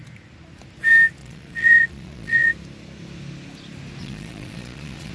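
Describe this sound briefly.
Grey francolin calling: one sharp note that falls steeply in pitch.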